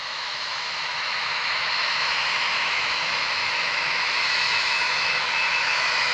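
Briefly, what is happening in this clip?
Airbus A320-232's two IAE V2527-A5 turbofans at taxi power.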